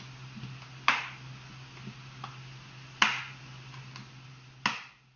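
Lid of a plastic food container being pressed shut: three sharp plastic snaps about two seconds apart, with a few fainter clicks between, as the lid's clips lock into place.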